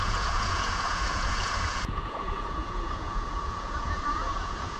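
River water flowing and lapping around someone wading, picked up close on an action camera's microphone with a low rumble underneath. About two seconds in the hiss of the water turns suddenly duller.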